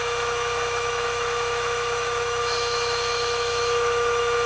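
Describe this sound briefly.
Motor of a diver propulsion vehicle (underwater scooter), recorded underwater, running with a steady whine.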